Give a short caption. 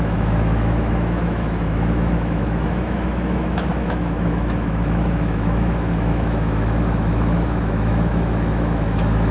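Diesel engine of a JCB 3DX backhoe loader running steadily under load while the backhoe digs.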